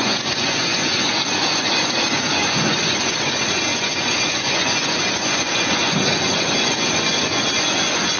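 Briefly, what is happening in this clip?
Automatic submerged arc welding tractor running a fillet weld along a steel T-girder under a bed of granular flux: a steady, even hissing noise with no breaks.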